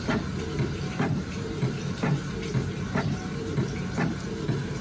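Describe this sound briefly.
Canon Pixma G3420 inkjet printer printing a page.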